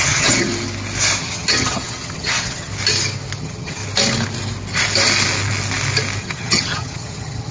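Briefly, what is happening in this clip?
Stir-frying bean sprouts, tofu and quail eggs in a stainless steel wok: a steady sizzle, with the metal spatula scraping and clinking against the wok.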